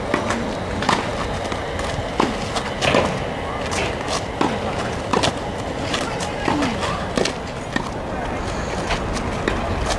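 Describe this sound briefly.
Tennis ball struck by a racket and bouncing on a hard court during a rally.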